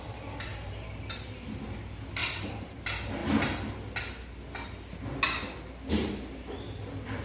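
Metal skimmer scraping and knocking against the wall of a giant kazan as a cook turns over a load of cooked plov rice, in about ten irregular strokes over a steady low hum.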